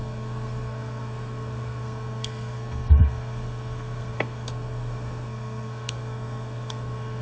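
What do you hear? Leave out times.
Computer mouse clicking now and then over a steady electrical hum.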